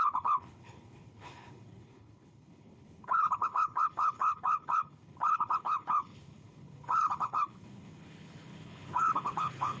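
Zebra dove (local Indonesian perkutut) cooing in five bursts of quick staccato notes, the longest a run of about nine notes some three and a half seconds in, over a faint low hum.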